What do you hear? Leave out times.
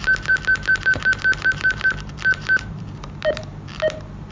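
Key beeps of an Ailunce HD1 DMR handheld radio as its buttons are pressed to scroll through the menu.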